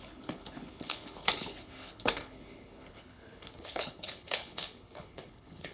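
A kitten batting a small toy cat ball across a wooden floor: scattered clicks and short rattles as it is struck and rolls. The sharpest hits come about a second and a half and two seconds in, and again around four to five seconds in.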